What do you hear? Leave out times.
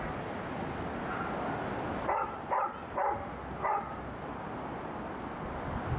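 A dog barking in quick runs of short yaps, several barks at a time.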